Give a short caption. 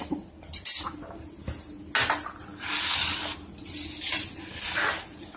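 Metal spoon clinking and tapping against bowls while curd is scooped into a bowl of chopped cucumber and onion. A quick run of sharp clicks comes first.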